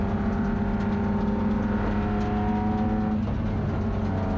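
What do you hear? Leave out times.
A BMW E36 drift car's engine heard from inside the cabin.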